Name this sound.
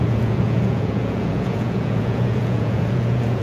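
machinery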